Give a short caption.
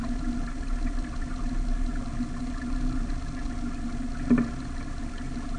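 Water washing steadily along the hull of a small sailboat under sail, broken by a few sharp knocks from the boat.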